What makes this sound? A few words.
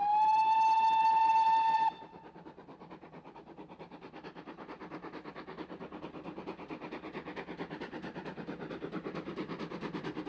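steam locomotive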